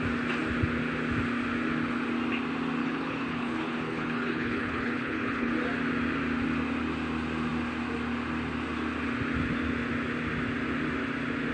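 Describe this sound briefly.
Steady hum of a small motor with a constant low tone and an even airy hiss, unchanging throughout.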